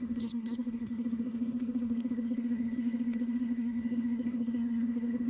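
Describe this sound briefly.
Webasto Thermo Top C diesel parking heater running as it warms up: a steady, loud hum from its blower and burner, its pitch rising slowly. Four short double beeps from an infrared thermometer taking readings sound over it.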